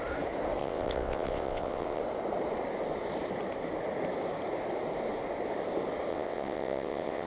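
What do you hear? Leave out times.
River current rushing steadily over a shallow, rocky riffle.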